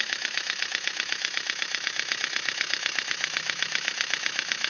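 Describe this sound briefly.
Model Comber rotary engine running on compressed air, its exhaust coming in quick, regular puffs.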